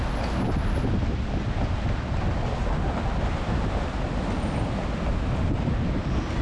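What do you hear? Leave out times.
Steady rumble of city street traffic.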